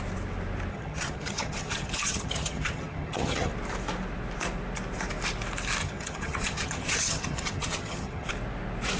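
Trading cards and their packaging being handled: irregular crinkles, rustles and sharp little clicks as packs are opened and cards are slid through.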